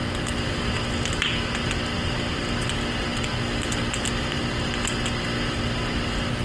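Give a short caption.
Teepee-stacked wood fire in a firepit crackling.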